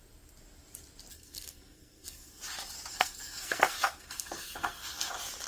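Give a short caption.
Pages of a hardbound book being turned by gloved hands.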